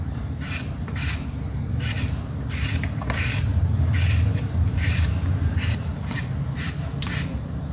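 Vegetable peeler shaving the skin off an unripe green banana: a quick series of short scraping strokes, about one every half second to second, each as the blade draws a strip of peel away.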